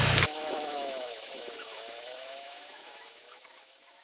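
A loud rush of noise with a low hum stops abruptly about half a second in. After it, a faint engine hum dips and then rises in pitch, fading away.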